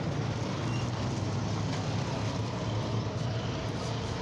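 Motorcycle engine running steadily, an even low hum with no change in speed.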